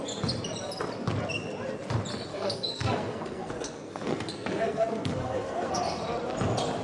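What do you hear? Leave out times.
Live sound of a basketball game in a gym: the ball bouncing on the hardwood court, with players' and spectators' voices calling out.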